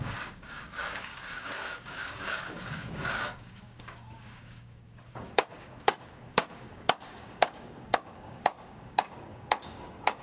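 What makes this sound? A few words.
hand tools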